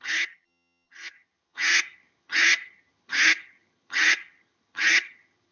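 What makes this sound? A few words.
duck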